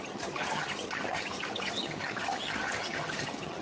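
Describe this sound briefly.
Water splashing and dribbling in a plastic tub as a hand scoops water over a baby monkey being bathed, in irregular small splashes and drips.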